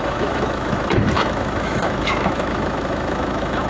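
A car engine idling steadily, with a few sharp knocks in the first half as the single-cylinder Deutz stationary engine is readied for a tow start.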